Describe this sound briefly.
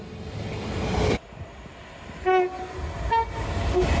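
British passenger trains passing through a station at speed and sounding their horns, in short clips cut one after another.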